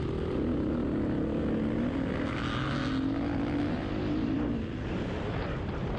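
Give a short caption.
2018 KTM EXC 250 F enduro motorcycle's single-cylinder four-stroke engine under way, its pitch climbing and dropping again and again as the throttle is opened and shut.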